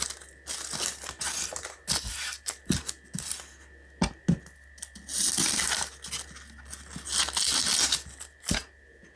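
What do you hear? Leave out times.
Packaging being torn open and crinkled during food preparation.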